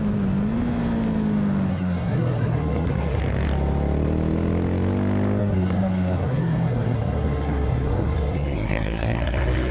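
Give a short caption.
Supermoto motorcycle engine at full track pace, its pitch climbing hard under acceleration, stepping through gear changes and falling away when the throttle is closed, several times over.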